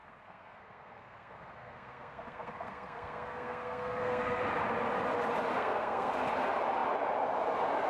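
EU160 (Newag Griffin) electric locomotive hauling an Intercity passenger train, approaching and passing close at speed. The rushing noise grows steadily louder, with a brief whine as the locomotive goes by about four seconds in. Then comes the steady rush of the coaches rolling past.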